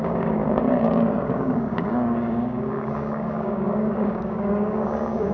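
Rally car engine running, a steady note that rises and falls slightly in pitch.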